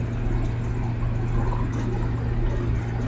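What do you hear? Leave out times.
Steady low hum and hiss of microphone background noise, with a few faint clicks scattered through it.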